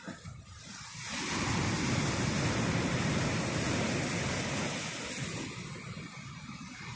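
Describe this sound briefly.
Ocean surf breaking over shoreline rocks.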